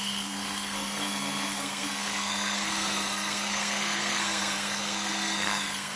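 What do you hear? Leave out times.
Electric angle grinder fitted with a sanding disc, running continuously as it sands a solid wood tabletop. The motor's pitch dips and recovers again and again as the disc is pressed and swept across the wood, over a steady hiss of abrasive on wood.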